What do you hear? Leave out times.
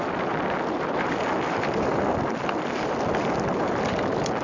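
Mountain bike rolling at speed over a loose gravel track: a steady rumble of knobby tyres on stones and wind on the microphone, with scattered sharp ticks of gravel.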